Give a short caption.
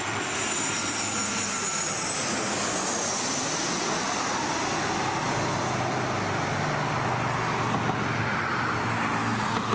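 Twin-engine jet airliner passing low overhead on landing approach.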